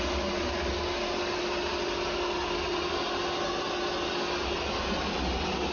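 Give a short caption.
Realme TechLife robot vacuum running at Max suction.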